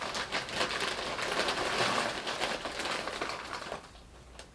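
Crinkling of a clear plastic bag as small scented pine cones are rummaged and pulled out of it, with dry rustles and small clicks. It dies down about three and a half seconds in.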